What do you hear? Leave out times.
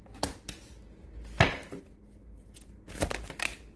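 A deck of tarot cards handled by hand: shuffled, with cards drawn off and laid down on a table, making irregular sharp snaps and flicks of card against card, some in quick runs.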